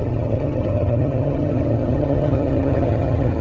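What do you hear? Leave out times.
Motorcycle engine running at a steady pitch.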